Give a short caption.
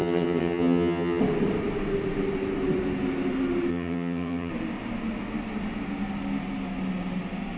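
Saitama Railway 2000 series subway train with a Mitsubishi IGBT inverter, heard from inside the car.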